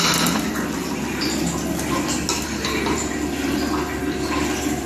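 A hand mixing a wet batter of grated bottle gourd, gram flour and spices in a steel bowl, a soft squelching and rustling, with one sharp clink against the steel bowl just after the start.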